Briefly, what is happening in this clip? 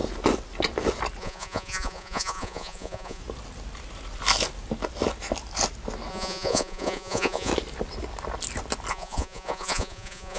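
Crunching and chewing of Korean deep-fried squid (ojingeo twigim) in a thick, crispy batter: a steady run of crisp crunches with a few louder bites now and then, between stretches of chewing the chewy squid inside.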